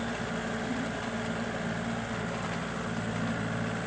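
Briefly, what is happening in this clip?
Kubota compact tractor's diesel engine running steadily under load while pulling a rear rotary tiller through a wet paddy field, a constant low hum with no break.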